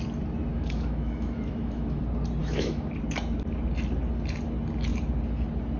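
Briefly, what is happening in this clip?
Close-miked eating: biting into and chewing braised pork hock (pata in Coke), heard as many short, irregular mouth and handling clicks over a steady low hum.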